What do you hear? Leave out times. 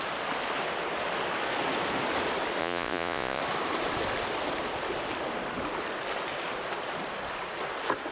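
Shallow river rapids rushing over rocks and around a kayak's hull: a steady, loud wash of moving water.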